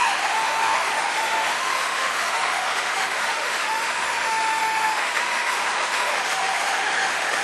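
Crowd applauding steadily, with faint drawn-out wavering tones above the clapping.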